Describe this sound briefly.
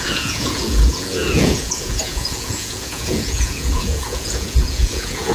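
Cattle in a corral: a cow snuffling and blowing close to the microphone, with a few dull low thumps, while small birds chirp in the background.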